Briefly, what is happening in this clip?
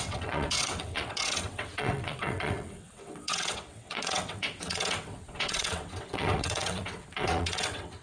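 Ratchet chain binder being cranked tight, its pawl clicking in repeated strokes as the handle is worked back and forth, tensioning a chain that pulls a bent bush hog deck back into line.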